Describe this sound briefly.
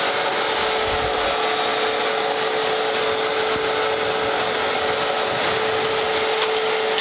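Surface grinder running with a steady hum, its wheel making spark-out passes over a straight edge.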